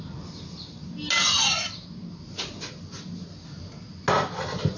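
A kitchen utensil knocking against cookware while cream filling is spooned onto kunafa. There are two sharp clinks about three seconds apart, the first trailing off in a short scrape, with a few light clicks between them.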